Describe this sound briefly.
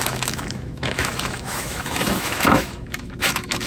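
Plastic water bottles and zip-top plastic bags handled and set on wooden shelves.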